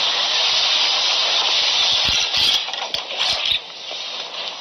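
Loud steady hiss, with a few sharp clicks and knocks between about two and four seconds in; the hiss drops in level a little before the end.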